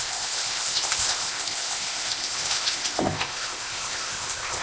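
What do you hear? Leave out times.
Beetroot pakoda batter deep-frying in hot oil in a steel kadai as pieces are dropped in.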